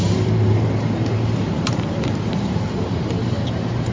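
Steady low rumble of nearby road traffic, with a few light sharp clicks and crinkles as plastic food packaging is handled.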